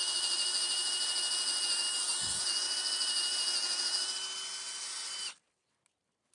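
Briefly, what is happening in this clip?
Cordless drill boring into a weathered wooden post, running at a steady whine.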